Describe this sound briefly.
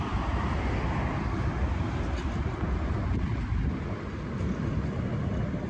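Freight train of grain hopper wagons rolling past on the rails, a steady low rumble.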